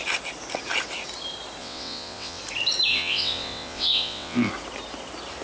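Small songbird singing short phrases of quick falling high notes, with a few light clicks of a knife and fork against a wooden bowl in the first second. A brief low sound about two-thirds of the way in is the loudest moment.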